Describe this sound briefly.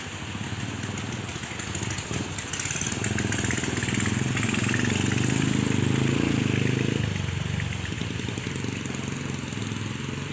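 Muddy floodwater rushing down an overflowing small ditch after heavy rain, a steady rush of water.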